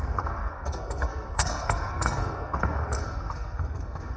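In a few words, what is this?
knocks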